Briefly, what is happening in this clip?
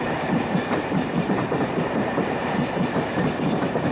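Passenger coaches rolling past close by, their wheels clattering over the rail joints in a fast, steady rhythm.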